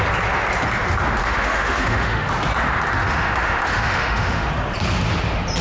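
Basketball game noise in a large gym: sneakers squeaking on the hardwood court and a basketball bouncing, over steady background chatter from spectators.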